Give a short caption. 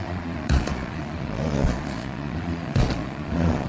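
Claw hammer knocking on a hard surface.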